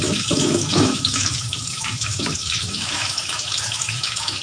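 Sliced onions and urad dal sizzling in hot oil in a wok, a steady hiss with small crackles, as a wooden spatula stirs them. The sound briefly drops out just before the end.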